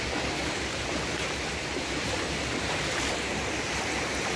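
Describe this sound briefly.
Small sea waves washing in over a shallow, flat beach.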